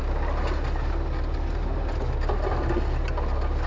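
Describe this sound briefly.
UAZ off-roader driving along an overgrown forest track, its engine running with a steady low rumble, while branches scrape, crackle and snap against the body throughout.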